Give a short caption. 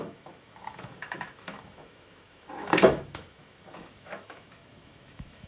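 Scattered knocks and handling noises at a desk as a laptop power cord is reached for and passed across.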